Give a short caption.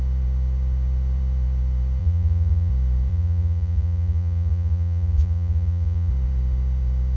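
A loud, steady low-pitched hum made of several constant tones, unchanging throughout.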